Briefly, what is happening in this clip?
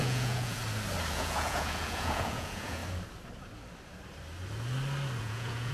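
Chevrolet pickup truck's engine revving in three surges as its wheels spin and churn through mud, with the hiss and spatter of mud and water thrown from the tyres.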